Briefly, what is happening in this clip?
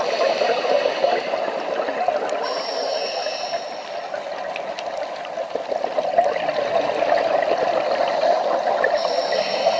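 Underwater sound on a coral reef.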